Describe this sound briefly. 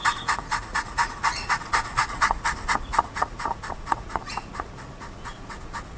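A dog panting fast and rhythmically, played from a YouTube video through small computer speakers, so it has almost no low end.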